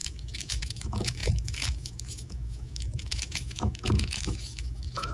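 A miniature GAN 3x3 plastic speed cube being turned by hand: a run of faint, quick, irregular clicks as its layers are twisted.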